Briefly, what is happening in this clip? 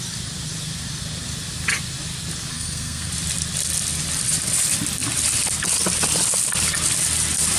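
Outdoor ambience: a steady low hum.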